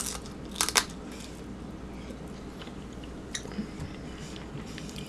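A person biting into food with crunchy, crackly bites near the start and again about a second in, then chewing quietly with a few faint clicks, picked up close on the microphone.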